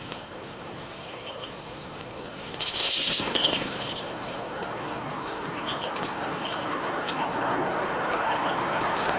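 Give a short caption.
European goldfinches at a seed-covered bird table: several short bursts of high, sharp twittering calls, with wing flutters as birds land and take off, over a steady background hiss.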